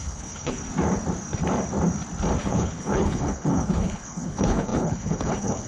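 Irregular knocks and footfalls as a man climbs the rear ladder of a truck camper onto its roof, with a steady high tone behind.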